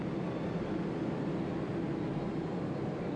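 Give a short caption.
Steady low rumble and hum of a ferry's machinery, heard inside its enclosed steel vehicle deck.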